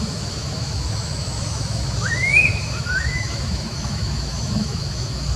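Two short animal calls about half a second apart, each rising quickly in pitch and then holding, over a steady high insect drone and a low rumble.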